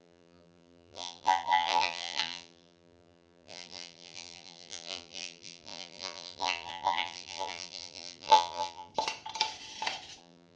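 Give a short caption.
A spoon scraping crumbs out of a bowl and clinking against glass dessert cups. It comes in about six scraping, clicking bursts with pauses between, and the last one is the longest.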